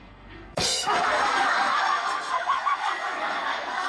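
Laughter, starting suddenly about a second in after a brief lull and carrying on at a loud level.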